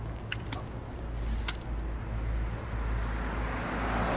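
Steady low vehicle rumble of street traffic, with a few short high clicks in the first two seconds and a rising rush of noise that swells toward the end.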